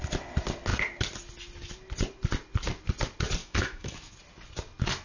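A tarot deck being shuffled and cards pulled from it by hand: a run of quick, irregular card flicks and taps.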